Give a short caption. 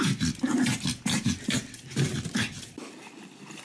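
Small dog growling over and over in play, with clicks and knocks as it scrabbles about.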